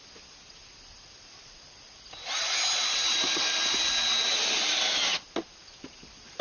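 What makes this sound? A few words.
drill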